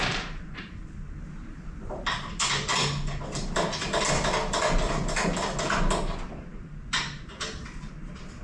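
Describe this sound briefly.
Metal parts of a collapsible aluminium dog crate clicking, clinking and scraping as its side screws are taken out and fitted into the side rails, in three spells of quick clicks with short pauses between.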